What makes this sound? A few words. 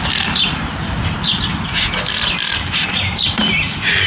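spray bottle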